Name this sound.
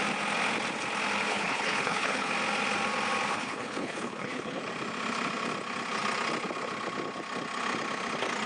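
backhoe loader engine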